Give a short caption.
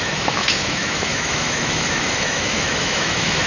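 Forest ambience: a steady high-pitched insect drone.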